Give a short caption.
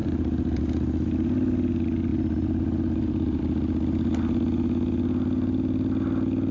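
CFMOTO 450SR motorcycle's parallel-twin engine running under way.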